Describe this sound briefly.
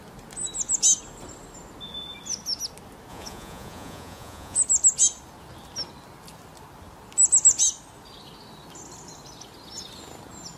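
Small songbirds calling.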